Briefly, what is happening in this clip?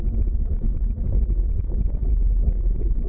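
Steady wind rumble buffeting the microphone, with water rushing and splashing along the hull of a Sunfish sailboat moving under sail in a stiff breeze.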